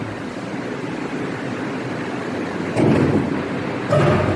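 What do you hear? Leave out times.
Universal testing machine's hydraulic drive running with a steady rushing noise as its plunger loads a steel bar in a three-point bending test.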